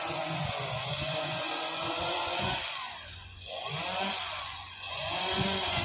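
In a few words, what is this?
chainsaw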